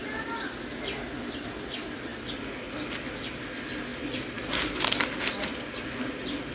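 Plastic bubble wrap crackling as the phone is handled on it, a cluster of crackles about two-thirds of the way in, over steady background noise with a few birds chirping early on.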